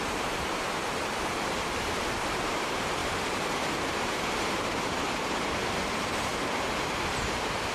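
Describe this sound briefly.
Steady rush of ocean surf breaking against rocky sea cliffs, with wind on the microphone.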